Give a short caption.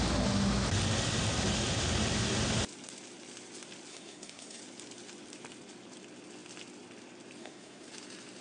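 Beef tripe and ribs sizzling and crackling on a hot griddle.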